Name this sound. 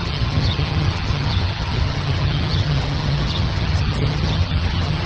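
wind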